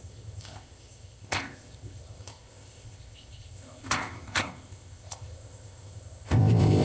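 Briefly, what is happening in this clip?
A few sharp clicks and knocks from the cab controls.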